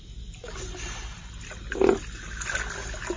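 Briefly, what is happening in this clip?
Water trickling and dripping out of a plastic colander into a pond, with scattered small splashes and ticks.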